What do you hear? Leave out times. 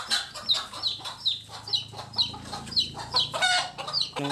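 Native chickens calling.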